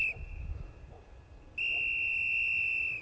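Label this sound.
whistle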